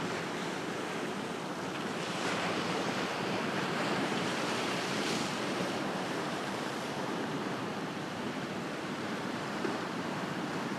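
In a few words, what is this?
surf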